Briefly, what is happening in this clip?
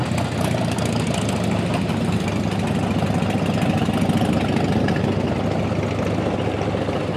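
An engine idling steadily close by, an even running sound with a low hum and no breaks.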